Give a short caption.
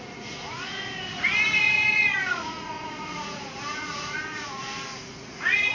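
Two cats in a territorial standoff, yowling at each other.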